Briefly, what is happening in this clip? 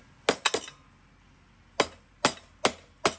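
Rubber mallet tapping on the cast-metal gearbox housing of a Segway X2 to knock the gearbox loose.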